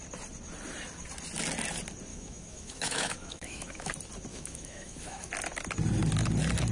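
A table knife scrapes and taps against bread and a plate while a cooked mushroom filling is spread, with a few sharp clicks and rustles. A cricket trills steadily and high behind it. A louder low drone comes in about two-thirds of the way through.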